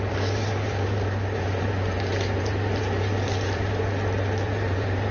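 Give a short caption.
Steady low hum of a running feeding tube, with a few faint crinkles of the plastic film over a rolled canvas being handled.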